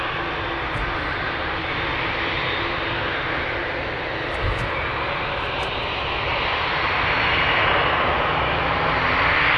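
Twin-engine jet airliner's engines running as the aircraft rolls along the runway: steady engine noise that grows louder over the last few seconds. There is a brief low thump about halfway through.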